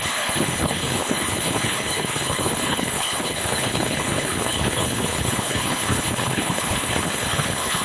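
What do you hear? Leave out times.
Sawmill saw running and cutting a large, hard, dry bengkirai (yellow balau) timber: a loud, steady mechanical din with a thin high whine over it.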